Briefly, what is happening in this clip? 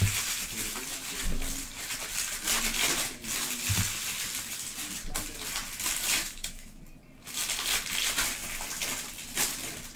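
Hands crumpling and scrunching white wrapping: rustling and crinkling in stretches, broken by brief pauses.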